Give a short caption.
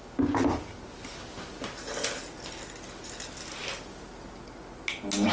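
A few light wooden knocks.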